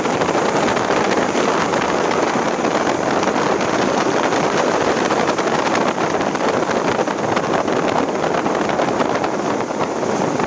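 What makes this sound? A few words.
river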